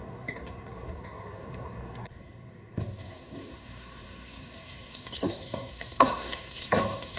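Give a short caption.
Fettuccine being drained and tossed in a steel pot. A clank as the pot is lifted.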